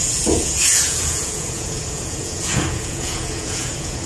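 Steak strips in a masala sauce sizzling quietly in a frying pan, with a few soft strokes of a wooden spoon stirring them.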